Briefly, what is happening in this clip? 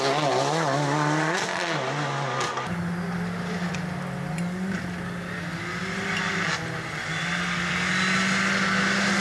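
Subaru Impreza rally car's flat-four engine driven hard on a tarmac stage, the pitch climbing through the gears and dropping at each shift.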